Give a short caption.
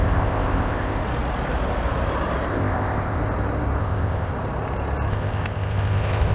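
Electric trams running along a city street among car traffic.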